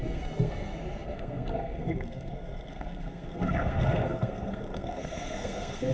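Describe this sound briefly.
Underwater ambience picked up through a camera housing on a scuba dive: a steady muffled rumble of water. Over it, the diver's regulator breathing cycles.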